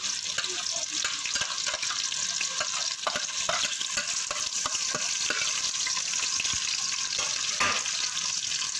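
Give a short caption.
Sliced onions frying in hot cooking oil in a pot, just tipped in: a steady, dense sizzle with many small crackling pops.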